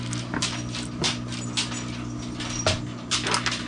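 Scattered light clicks and taps of a spoon against the plate and cheese bag as shredded cheese is spooned onto a tortilla, over a steady low hum.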